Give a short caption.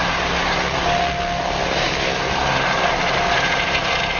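Eurocopter EC135 helicopter hovering, with the steady noise of its rotor and turbine.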